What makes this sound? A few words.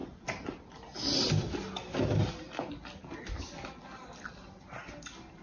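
chewing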